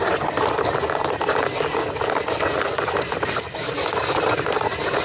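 Plastic toy box truck pulled on a string over cracked dry mud and grass, its plastic wheels and body rattling and clattering in a dense, uneven stream of clicks.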